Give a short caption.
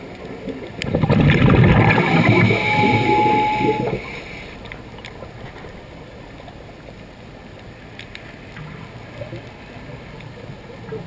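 Scuba diver breathing through a regulator underwater, heard through a camera housing.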